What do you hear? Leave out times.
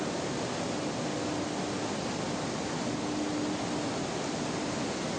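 Sesame cleaning plant running: a loud, steady rush of machine noise from vibrating screen cleaners and gravity separators, with a low hum that fades in and out.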